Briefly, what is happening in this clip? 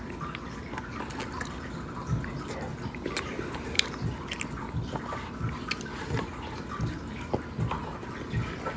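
A person chewing loaded fries with the mouth close to the microphone: irregular wet smacks and clicks.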